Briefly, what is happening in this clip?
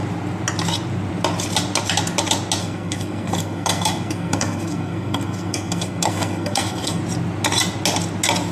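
A spoon scraping and clicking against a clear plastic container as crushed green chili and onion paste is scooped into a plastic bowl of mashed potato.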